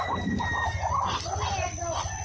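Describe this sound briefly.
A rooster crowing among clucking chickens.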